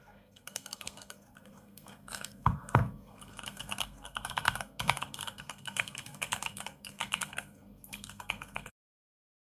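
Mechanical macropad keys being pressed, with sparse clicks at first, then a fast run of key clacks from its linear red switches. Two dull thumps come about two and a half seconds in, and the sound cuts off suddenly near the end.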